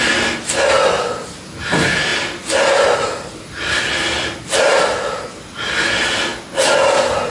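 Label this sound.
breathing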